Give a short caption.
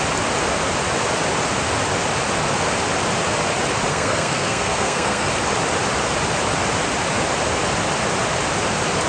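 Steady rush of a shallow, rocky river running over stones and riffles.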